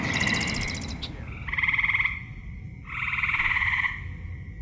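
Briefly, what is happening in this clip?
Frog calling.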